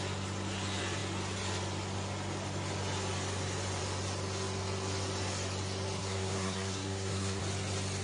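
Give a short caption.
Small DC toy motor running steadily, spinning the flywheel of a homemade model chaff cutter with a continuous buzzing hum.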